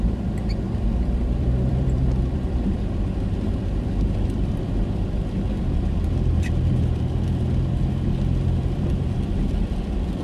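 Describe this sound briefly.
Steady low engine and tyre rumble of a car driving on a wet road, heard inside its cabin.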